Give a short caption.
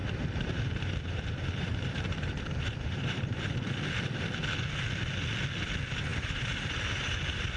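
Freefall wind rushing over a skydiver's worn camera microphone: a steady, unbroken rush of wind noise.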